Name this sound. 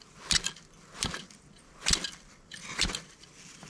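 flint and steel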